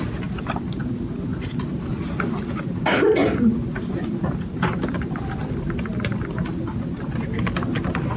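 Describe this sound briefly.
Hands handling paper on a desk, making scattered light clicks and rustles over a steady room hum.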